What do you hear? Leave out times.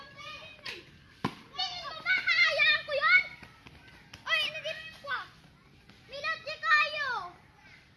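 Children shouting and calling out to each other at play, in repeated bursts of high-pitched voices.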